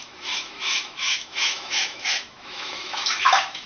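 Titanium safety razor with a Gillette Red Stainless blade scraping through lathered stubble on the cheek in a run of short strokes, about three a second.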